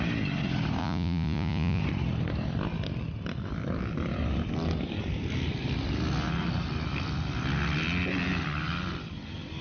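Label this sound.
dirt bike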